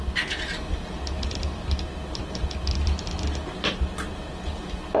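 Small clicks and crackles of eggshell handled in latex-gloved hands, then sharp knocks about four seconds in and again, loudest, near the end as the next egg is cracked against the bowl.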